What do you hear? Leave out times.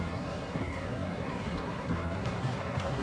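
Diesel engine of a Caterpillar 320C hydraulic excavator running steadily as it digs, with a few scrapes of the bucket in the dirt.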